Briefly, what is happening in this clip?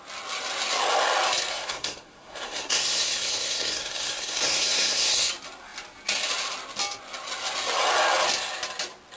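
Clockwork tinplate toy tram running along its sheet-metal mountain-railway track: a steady rasping rattle of the wound-up motor and tin wheels on the tin rails. It swells and fades in repeating cycles.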